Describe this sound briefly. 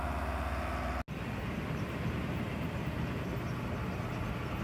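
John Deere tractor's diesel engine running steadily. After a cut, potato-handling machinery runs.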